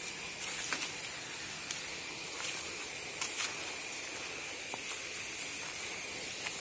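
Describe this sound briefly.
Insects trilling steadily.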